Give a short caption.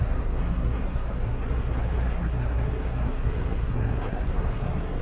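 Ashok Leyland AC sleeper bus driving at speed, heard from the driver's cabin: a steady engine drone with road noise.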